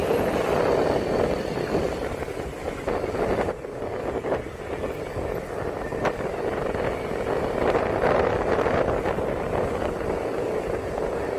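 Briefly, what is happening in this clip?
City street traffic heard from a moving vehicle: a steady, swelling mix of engine and tyre noise from cars and motorbikes, with wind on the microphone.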